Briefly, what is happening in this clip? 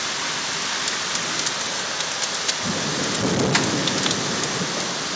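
Heavy rain pouring steadily, swelling in three louder low rushes.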